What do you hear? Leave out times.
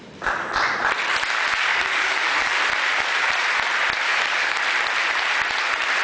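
Audience applauding.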